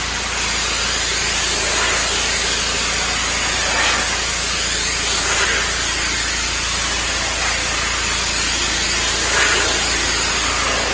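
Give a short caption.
Pressure washer running steadily, its high-pressure water jet spraying on the treads of wooden deck stairs.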